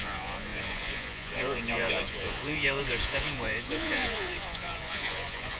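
Indistinct chatter of several people talking, not close to the microphone, over a low rumble of wind and water.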